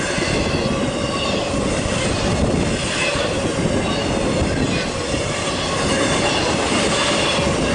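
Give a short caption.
Norfolk Southern intermodal freight cars rolling past close by: a steady rumble of wheels on rail, with repeated clacks over the rail joints and metallic flange squeal coming and going.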